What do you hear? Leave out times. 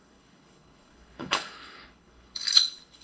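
Light clicks and metallic taps as a Ford flathead V8 carburetor body is handled and turned over.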